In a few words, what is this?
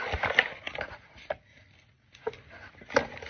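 paper bag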